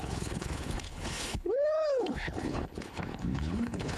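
A single whooping "woo!" from a person's voice about two seconds in. It rises and then falls in pitch over half a second or so, above the steady noise of the film's soundtrack.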